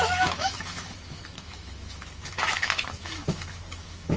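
A short high call right at the start, a brief rustle about two and a half seconds in, and near the end a house cat meowing: one long call that rises and then falls in pitch.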